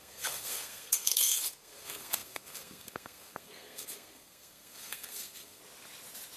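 Light metallic clinks and scrapes of metal tools handled at a lathe, loudest in the first two seconds, then fainter scattered ticks.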